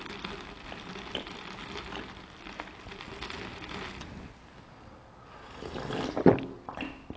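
Person gulping down an iced lemon-lime sports drink from a plastic cup, with two loud swallows near the end, close to a clip-on microphone. Before that, only a faint steady hiss.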